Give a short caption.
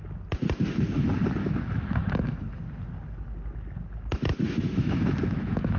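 A 2-inch, 48-shot consumer fireworks cake firing shot after shot.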